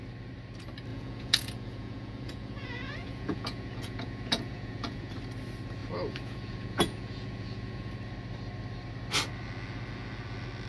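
Sharp, isolated clicks and taps of small metal lock parts and a cordless drill being handled at a camper door, about six of them spread over the stretch, over a steady low hum.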